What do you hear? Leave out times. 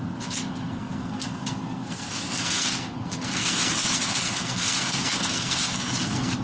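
Aluminium foil crinkling as it is folded and crimped tightly around beef ribs, over a steady low hum.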